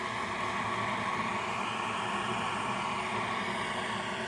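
Handheld propane torch burning with a steady, even hiss, its flame held on wood pellets to relight a wood stove.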